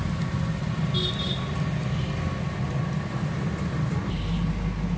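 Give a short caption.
Nendran banana slices deep-frying in a large wide pan of hot coconut oil: a steady sizzle of bubbling oil over a continuous low rumble.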